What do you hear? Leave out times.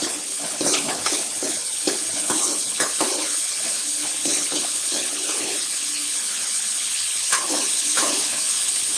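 Chopped onions and green chillies sizzling in oil in a metal kadai, with a metal ladle scraping and clicking against the pan in runs as they are stirred.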